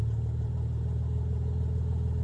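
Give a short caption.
Audi 2.7-litre V6 idling steadily through straight pipes with the catalytic converters removed, an open, unmuffled exhaust note.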